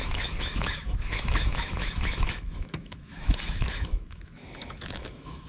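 Shimano Vanford spinning reel being cranked quickly while a jig is worked, a rhythmic mechanical clatter that eases off about two and a half seconds in and turns quieter near the end.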